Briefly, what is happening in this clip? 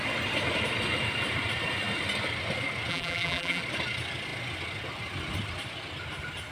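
A long passenger train's coaches rolling past on the rails, their wheels clacking irregularly over rail joints under a steady rumble. The sound fades gradually as the train draws away.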